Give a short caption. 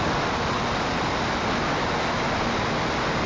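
P-51 Mustang engine and propeller running at high power on takeoff and climb.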